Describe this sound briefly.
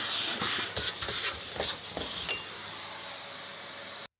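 Kärcher T10/1 Professional vacuum cleaner running with a steady high whine while its nozzle sucks up ash and grit from a wood-burning stove, with many small clicks and crackles of debris rattling through the hose.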